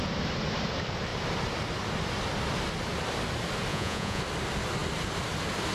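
Water gushing out from beneath a water-powered sawmill and churning into a rocky stream: a loud, steady rush.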